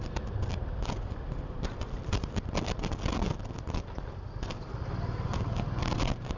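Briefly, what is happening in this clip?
Yamaha FZ25 motorcycle ridden slowly, its single-cylinder engine running steadily under a dense crackle and rustle on the phone's microphone.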